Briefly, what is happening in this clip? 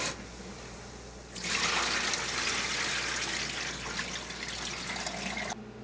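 Kitchen tap water running into a stainless steel bowl of rice being rinsed in a sink.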